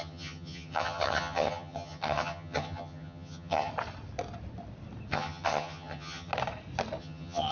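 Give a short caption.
Frontón rally: a ball struck by paddles and smacking off a concrete wall and court, a long series of sharp cracks, often two in quick succession.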